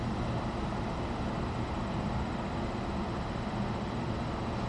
Milwaukee, WI, USA - Outside a small factory (to the south)
Outside a small factory (foundry?) in Milwaukee. The factory is south. LS-10 handheld.
23 August 2010